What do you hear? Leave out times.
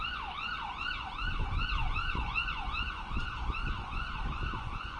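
Emergency-vehicle siren on a fast yelp, with rapid up-and-down sweeps.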